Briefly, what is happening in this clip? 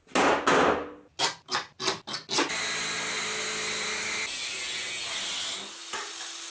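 Several sharp metal clanks as a steel bar is set down and handled on the workbench.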